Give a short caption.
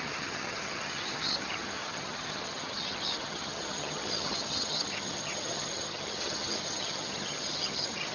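Steady high-pitched drone of insects, with scattered short chirps over it.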